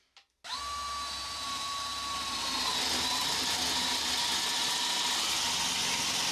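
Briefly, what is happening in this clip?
DeWalt DCD999 cordless drill in drill mode, first gear, boring a 25 mm spade bit into a softwood beam.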